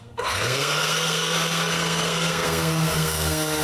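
Makita cordless random orbital sander switched on about half a second in, its motor spinning up with a short rising whine and then running steadily with a hum and high whine as its pad works over a plywood board.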